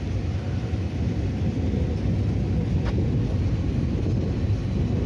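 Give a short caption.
Belkommunmash BKM 802E tram running on its rails: a steady rumble of wheels and running gear.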